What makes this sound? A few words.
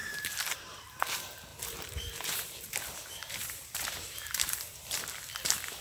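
footsteps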